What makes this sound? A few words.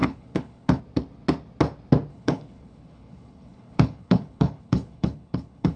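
soap mould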